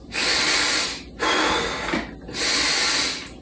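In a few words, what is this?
breathing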